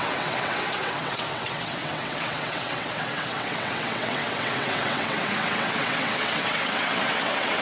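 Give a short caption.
Street background noise: a steady hiss.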